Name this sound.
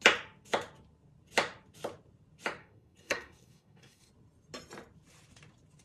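knife chopping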